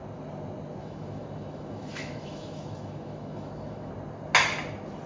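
Steady low hum of a quiet kitchen with faint handling noises, then a single sharp knock of a dish or utensil about four and a half seconds in.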